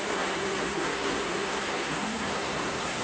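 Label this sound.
sawmill engine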